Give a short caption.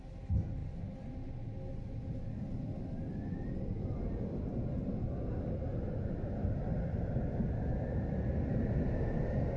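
HF 11 AC tram moving off from a standstill.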